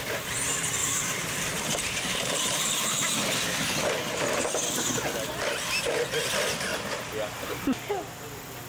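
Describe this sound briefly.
Two radio-controlled monster trucks racing on dirt, their electric motors and gearboxes whining high and tires churning the dirt.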